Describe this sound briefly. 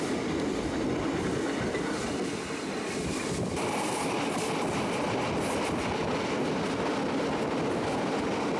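Diesel passenger train running along the line, heard from its window.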